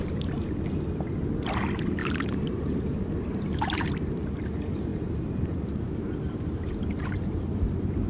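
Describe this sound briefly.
Steady low rumble with soft water trickling and scattered small clicks, a shoreline water ambience.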